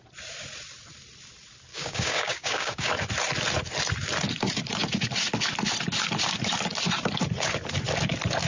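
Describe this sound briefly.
Hands squeezing, kneading and pressing slime, making sticky pops, clicks and squelches.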